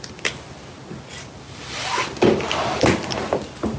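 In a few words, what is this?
handling noise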